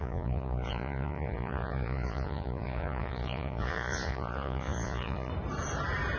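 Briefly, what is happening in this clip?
Outdoor ambience.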